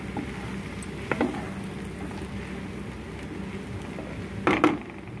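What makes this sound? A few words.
frying pan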